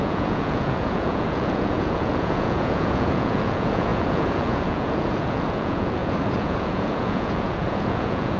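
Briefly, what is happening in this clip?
Steady loud rush of wind buffeting the microphone of a camera riding on an FPV flying wing in flight.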